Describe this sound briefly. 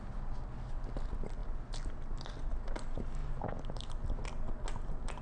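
Close-miked eating sounds of a person biting into and chewing a moist chocolate cake with chocolate cream topping: many small, sharp mouth clicks and smacks.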